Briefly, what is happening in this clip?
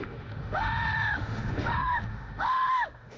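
A young man screaming over and over on an amusement thrill ride: a run of long, loud held screams, one after another, with a low rumble beneath them.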